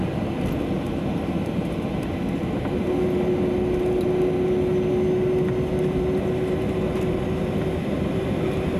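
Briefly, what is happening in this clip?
Cabin noise inside a Boeing 737-800 taxiing: a steady rumble from its CFM56 turbofan engines at low thrust and the aircraft rolling along the taxiway.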